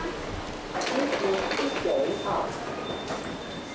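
Indistinct talking inside a lift car, with a knock about a second in and a thin steady high tone in the second half.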